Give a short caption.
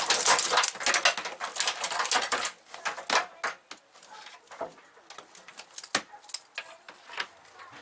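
VW Corrado's wiring harness being worked loose and pulled through the engine bay: plastic connectors and wire loom clattering and clicking against the metal body in irregular bursts.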